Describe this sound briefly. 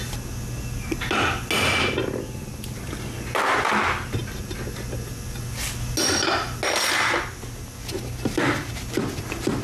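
Metal tools and transmission parts clinking and knocking on a workbench.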